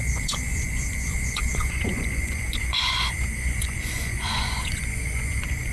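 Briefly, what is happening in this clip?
Steady chorus of night insects, crickets trilling at one high pitch throughout.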